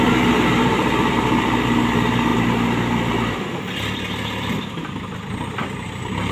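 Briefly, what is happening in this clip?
JCB backhoe loader's diesel engine working under load as the front bucket pushes soil along a dirt track, its pitch rising and falling as the throttle opens and eases.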